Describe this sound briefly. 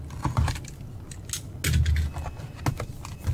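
Light, scattered taps and clicks of fingers handling and opening a cardboard trading-card hobby box.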